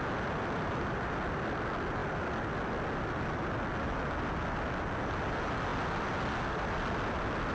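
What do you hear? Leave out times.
Onboard recording from an FPV model aircraft in flight: a loud, steady rush of wind and propeller noise.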